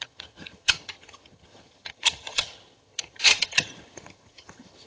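Bolt action of a Bergara B14 Sporter rifle being worked by hand: a series of sharp metal clicks and clacks as a round is loaded and chambered, ending in a quick run of three or four clacks.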